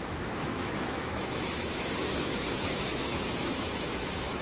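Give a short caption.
Water rushing at high pressure under a barrage's sluice gate and churning in the channel below: a loud, steady rush.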